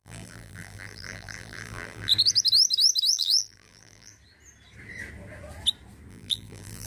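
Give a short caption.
Male minivet (mantenan) singing.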